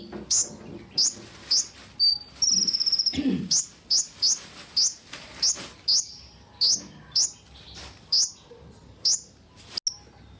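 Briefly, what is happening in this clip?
Small songbirds singing on a training recording for caged birds.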